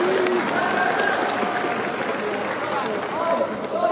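Players' shouts and calls on a soccer pitch over a steady wash of stadium crowd noise, with one sharp knock about half a second in.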